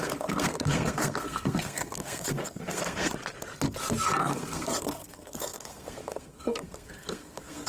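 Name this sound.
handling noise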